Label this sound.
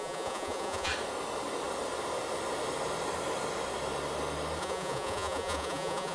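miter saw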